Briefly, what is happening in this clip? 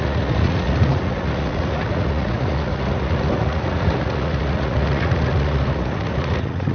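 Travelling along a road.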